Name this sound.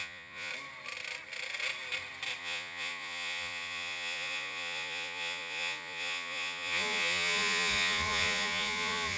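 dirt bike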